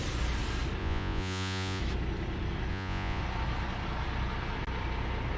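Kenworth T880 dump truck's Cummins diesel engine idling steadily, heard from the rear of the truck, with two short hisses in the first two seconds.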